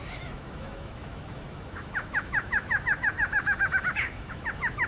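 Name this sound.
barred antshrike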